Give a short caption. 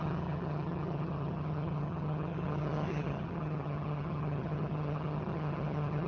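Motor vehicle engine running at a steady pitch while climbing a hill road, a low even drone over road noise.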